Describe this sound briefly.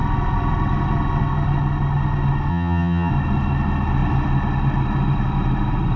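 A vehicle driving steadily: the engine runs at an even pace under constant road and tyre noise. A faint whine slowly rises and falls in pitch as the speed changes.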